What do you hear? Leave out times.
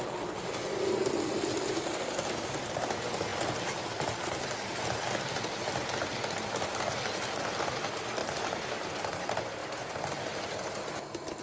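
HO scale model train running on its track: a light electric motor whir with fine clicking of the wheels over rail joints.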